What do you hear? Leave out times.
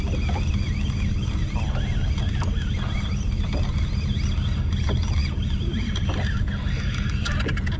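A boat's motor runs steadily, with scattered clicks and knocks from fishing tackle being handled.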